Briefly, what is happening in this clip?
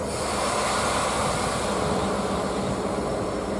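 Stationary railway locomotives.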